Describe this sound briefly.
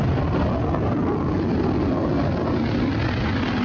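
Twin-engine fighter jet flying overhead.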